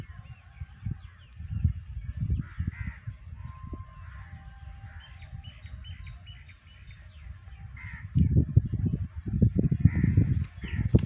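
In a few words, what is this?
crow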